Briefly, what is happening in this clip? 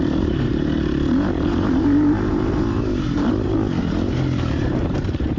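GasGas EX 250F dirt bike's single-cylinder four-stroke engine running hard, its pitch rising and falling constantly as the throttle opens and closes.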